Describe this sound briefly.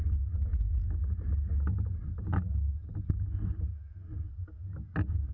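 Wind rumbling on the microphone of a camera mounted on a rowing eight, with scattered knocks and taps from the shell and its oars while the boat lies still with the crew at rest.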